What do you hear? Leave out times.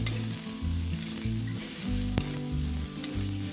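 Garlic, ginger and onion sizzling in hot oil in an aluminium wok while a metal spatula stirs them, scraping and clicking against the pan. This is the sauté stage, cooking the aromatics until fragrant.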